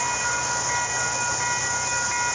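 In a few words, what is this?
train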